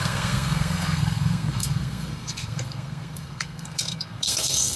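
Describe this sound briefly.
Bori (sun-dried lentil dumplings) sizzling as they fry in hot oil in a metal kadai.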